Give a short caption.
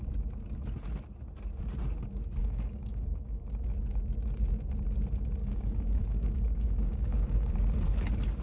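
Road noise inside a moving car's cabin.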